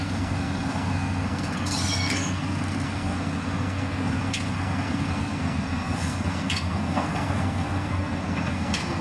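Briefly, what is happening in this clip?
Diesel engines of JCB tracked excavators running steadily under load as they dig in gravel, with occasional sharp clicks and clanks from the buckets and stones.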